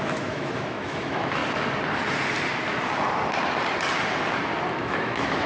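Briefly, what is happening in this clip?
Echoing ice-rink sounds of hockey practice: hockey sticks and pucks clacking and pucks banging off the boards in scattered sharp knocks with a ringing tail, under indistinct voices calling out across the arena.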